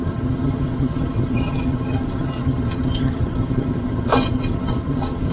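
Blue tape being peeled and crumpled by hand off a printed plastic part, the tape damp with glass cleaner: faint crackling with scattered small clicks and one sharper click about four seconds in. A steady low hum runs underneath.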